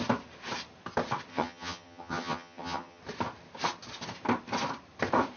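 Hands pressing and rubbing a heated sheet of thick foam down over a clear plastic dome: irregular soft rubbing and scuffing strokes with light knocks, as the foam is formed into a compound curve.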